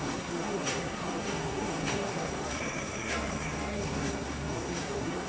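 Steady machinery noise of a shale gas drilling rig's generators and pumps, with a constant hum and a thin high whine, and footsteps knocking on the rig's metal stairs every second or so.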